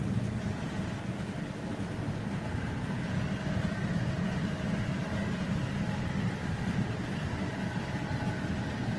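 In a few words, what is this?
potato cutter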